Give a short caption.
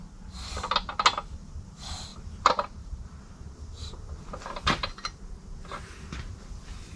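BMW crankshaft being turned by hand in a bare engine block, resting on only its two end main bearings: irregular metal clicks, clunks and light scrapes.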